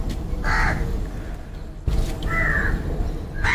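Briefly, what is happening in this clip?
Crow cawing outdoors.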